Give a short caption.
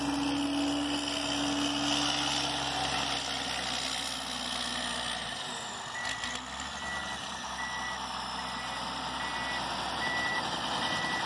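PistenBully 600W Polar snowcat's Mercedes-Benz diesel engine running.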